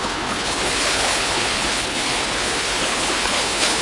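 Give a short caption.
A ship's bow wave rushing and splashing along the hull: a loud, steady wash of water.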